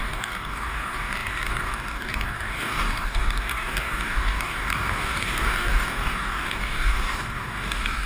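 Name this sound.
skis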